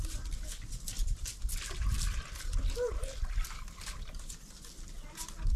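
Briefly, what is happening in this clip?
Farm animals calling among scattered clicks and rustling.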